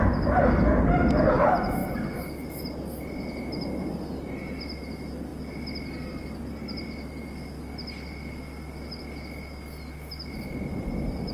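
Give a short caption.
Dogs barking over and over.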